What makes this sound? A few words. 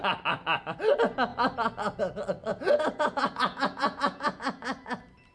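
laughter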